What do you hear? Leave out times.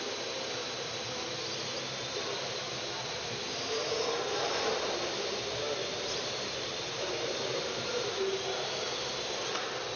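Parrot AR.Drone 2.0 quadcopter's four brushless motors and propellers running steadily, a whirring hum whose pitch wavers slightly as the drone manoeuvres, with a thin high whine on top.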